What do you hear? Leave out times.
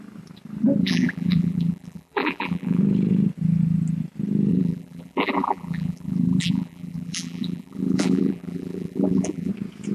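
A cat purring in repeated breath-by-breath pulses, with a few brief sharp sounds over it.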